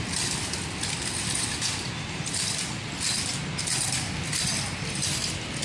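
Nunchaku whirled fast, swishing through the air in a string of short whooshes, roughly two a second and slightly uneven.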